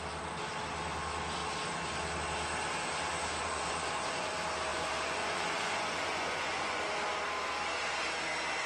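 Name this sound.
freight train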